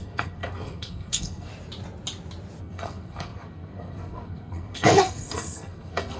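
Rustling of a fleece jacket and scattered small clicks and knocks as a dog moves about and nose-bumps a trainer's hand. A little past halfway through comes one short spoken 'yes' marker.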